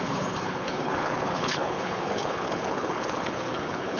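Steady hum of distant road traffic, with one sharp click a little under two seconds in.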